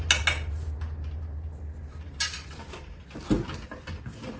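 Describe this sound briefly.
Metal parts of a child's kick scooter clicking and clinking as the handlebar and stem are handled and fitted together.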